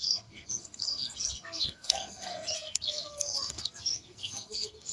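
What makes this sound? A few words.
birds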